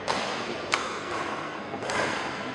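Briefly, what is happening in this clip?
Badminton rackets striking shuttlecocks in rallies: about six sharp cracks at irregular intervals, each echoing in a large hall.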